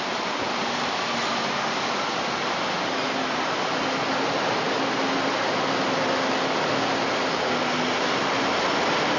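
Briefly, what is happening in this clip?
Fendt 724 Vario tractor's six-cylinder diesel engine working steadily while it pushes silage with a front buckrake.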